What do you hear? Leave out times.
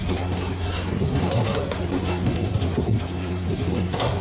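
A fishing boat's engine runs with a steady low hum under a rushing noise, with scattered knocks and clatter.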